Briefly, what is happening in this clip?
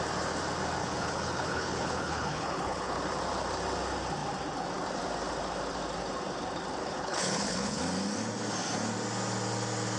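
Caterpillar 3306 DITA turbocharged inline-six diesel running with a steady clatter.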